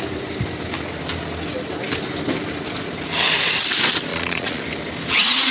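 Concrete needle vibrator's motor running, with a steady whine that gets suddenly much louder about five seconds in, as the poker works the freshly poured slab concrete.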